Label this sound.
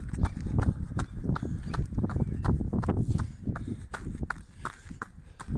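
footsteps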